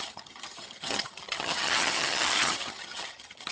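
Plastic bag of cracked corn crinkling as it is tipped, with the dry kernels pouring out and pattering onto a tile floor; the crackling builds to its loudest midway and tapers off near the end.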